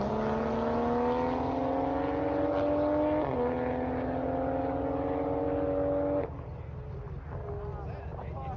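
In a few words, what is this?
car engine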